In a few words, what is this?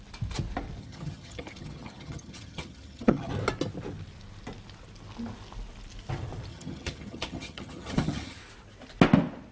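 frying pan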